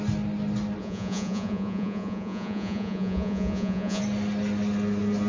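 Cello holding one long, low bowed note that swells near the end before the note changes.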